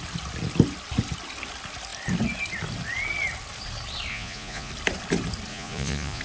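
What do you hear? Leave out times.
Gel water beads being scooped and stirred in a plastic bin with hands and a toy net: an irregular pattering and clicking as the beads slide and spill, like a trickle of pouring water, with occasional knocks against the bin.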